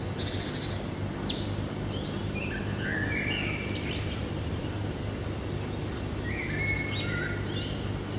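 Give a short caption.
Wild songbirds calling and singing faintly.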